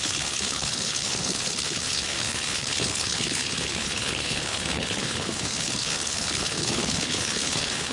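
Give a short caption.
Tiger Moth biplane's four-cylinder Gipsy Major engine and propeller running steadily at climb power just after take-off.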